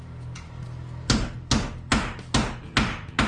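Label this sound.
hammer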